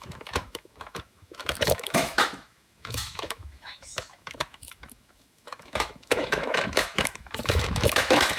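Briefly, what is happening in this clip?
Clicking and rustling handling noise from a hand-held phone being carried around, in bursts with near-silent gaps between them.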